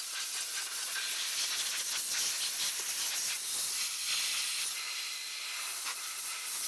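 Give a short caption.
A steady hissing spray with a machine hum underneath, from the cleaning of a freshly polished crankshaft and its oil holes.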